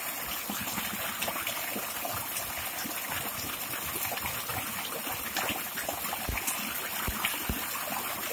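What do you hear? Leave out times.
Mini waterfall: a thick stream of water pouring steadily off a ledge into a shallow stone pool, a continuous splashing rush.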